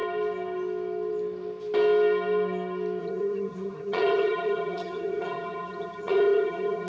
Avignon, France - Avignon Bell
Bell from the Cathedral.
Stereo mic, cassette recorder
5 August 1991, 14:00